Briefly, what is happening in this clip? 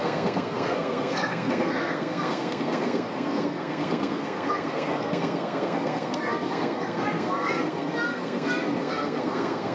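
JR West 223 series electric train running along the line, heard from the cab: a steady rolling rumble of wheels on rail.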